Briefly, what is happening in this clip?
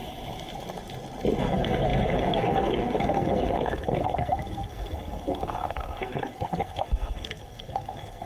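Scuba diver breathing through a regulator underwater.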